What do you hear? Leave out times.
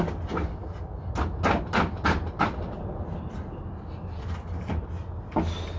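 Old wooden fence board being pried loose from its nails with a hand tool: irregular sharp wooden knocks and clicks.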